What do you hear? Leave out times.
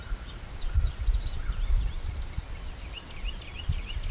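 Outdoor ambience.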